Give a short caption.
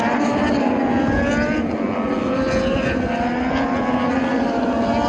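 Racing motorcycle engines running on the circuit, their pitch rising and falling as they rev and shift.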